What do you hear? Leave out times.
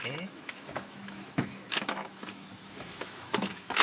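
Car seat belt being drawn out and fastened: the webbing sliding and the metal latch plate and buckle clicking and knocking.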